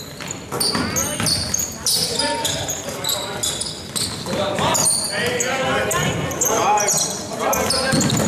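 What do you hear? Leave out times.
Basketball dribbling on a gym floor during a game, with many short knocks, over indistinct voices of players and spectators. The sound echoes in a large gym.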